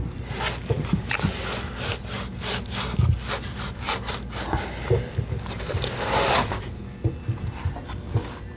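Hands pulling and rubbing a wet deer hide over a foam taxidermy form: a run of short rubbing and scraping strokes, the loudest about six seconds in.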